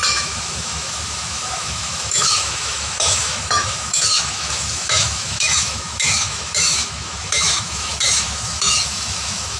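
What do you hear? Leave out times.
Spatula scraping and stirring long beans and beef in a stainless steel wok, over a steady sizzle of stir-frying.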